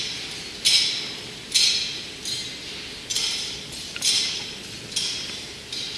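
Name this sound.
bells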